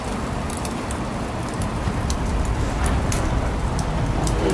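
A pot of lamb cooking on the heat: faint irregular crackles and small pops over a low, steady rumble.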